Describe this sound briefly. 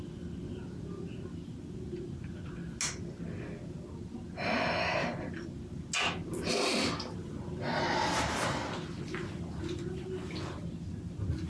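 A woman breathing out heavily in several short, breathy blasts, like sighs or snorts.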